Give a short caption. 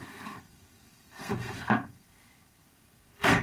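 Small wooden box being slid out of a desk pigeonhole and pushed back in: wood scraping on wood, with several sharp wooden knocks.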